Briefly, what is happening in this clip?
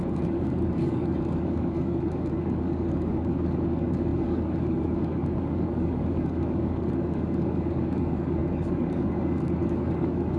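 Steady, low cabin drone of a Boeing 737-800 climbing, heard inside the cabin from a window seat beside the wing: its CFM56-7B jet engines at climb power and the rushing airflow outside the fuselage.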